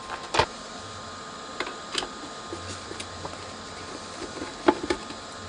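A metal-cased rack effects unit being handled on a workbench while a screwdriver is put to its cover screws: a few scattered knocks and clicks, then a brief high squeak near the end.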